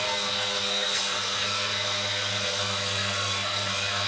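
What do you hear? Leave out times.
Cordless angle grinder with an abrasive disc running steadily against a car's sheet-steel floor pan, grinding off paint and rust to get bare metal ready for welding.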